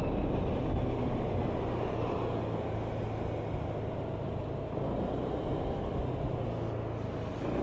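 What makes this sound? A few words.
scooter engine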